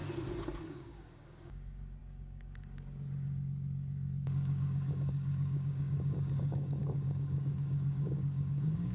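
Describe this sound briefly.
Infiniti Q50S Hybrid's 3.5-litre V6 running through an aftermarket remote-controlled exhaust, revved repeatedly in quick blips with steady idling in between.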